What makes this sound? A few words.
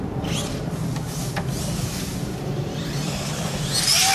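RC car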